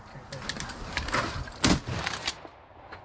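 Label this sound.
shotgun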